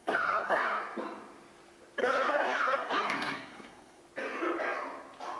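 A person coughing hard in four loud bouts, each starting suddenly and tailing off, about two seconds apart.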